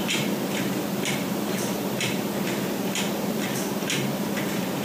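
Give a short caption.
Wooden escapement of a hand-cut wooden-geared Clayton Boyer Toucan clock ticking faintly and evenly.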